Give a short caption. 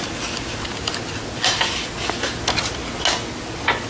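Irregular light clicks and taps as a 2.5-inch hard drive and its bracket are slid and pried against a laptop's plastic drive bay; the drive does not come free.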